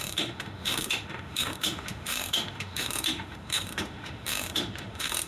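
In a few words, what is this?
ratchet wrench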